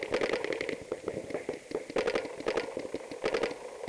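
Paintball markers firing in rapid bursts of shots, about ten a second, with short gaps between the bursts.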